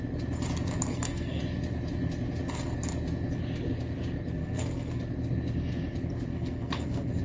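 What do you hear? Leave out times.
Steady low hum with a few faint, scattered light clicks.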